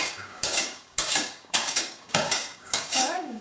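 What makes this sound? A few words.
hand tool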